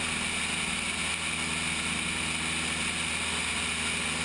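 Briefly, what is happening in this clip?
Cessna 172's piston engine and propeller running steadily at climb power just after takeoff, heard from a camera mounted on the wing, with an even drone and constant airflow noise.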